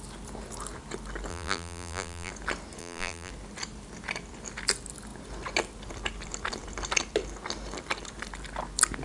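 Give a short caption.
Close-miked eating of grilled chicken: biting, crunching and chewing of its crispy skin and meat, with many irregular sharp crackles and smacks.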